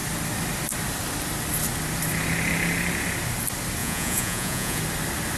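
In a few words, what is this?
background rumble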